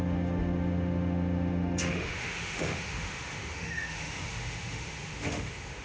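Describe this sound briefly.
Tram heard from on board.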